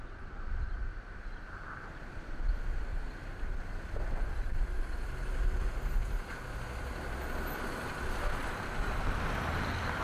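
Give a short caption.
Road traffic noise: a loud, uneven low rumble of engines and tyres.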